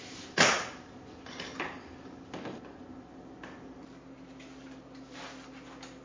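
A single sharp knock about half a second in, then a few lighter clicks, over a steady low hum.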